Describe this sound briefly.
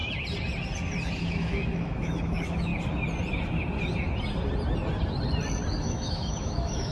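Birds chirping and calling almost without pause, over a steady background noise.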